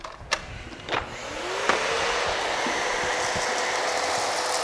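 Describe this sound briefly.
A few clicks and knocks.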